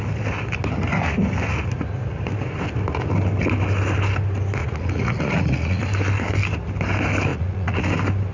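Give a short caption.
A silicone spatula stirs a thick paste of toothpaste and powder and scrapes it round a plastic cup. It makes a run of irregular scrapes and sticky clicks.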